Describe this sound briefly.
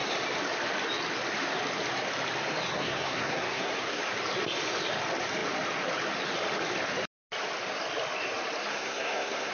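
Steady rushing and trickling of a flowing stream.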